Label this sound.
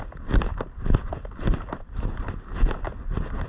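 footsteps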